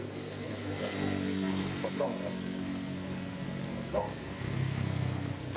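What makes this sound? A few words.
engine, machete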